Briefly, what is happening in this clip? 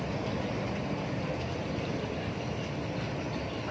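Steady low rumble of a vehicle ferry's engines as it comes in to dock.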